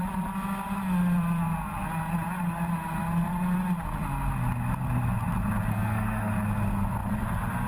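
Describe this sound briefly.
Rotax Max Senior 125 cc single-cylinder two-stroke kart engine at racing revs.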